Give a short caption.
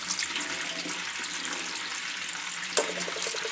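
Cold tap water running into an aluminium colander of boiled okra in a stainless steel sink, a cold-water shock to stop the cooking.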